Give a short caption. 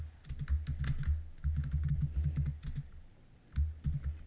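Typing on a computer keyboard: several quick runs of keystrokes with short pauses between them.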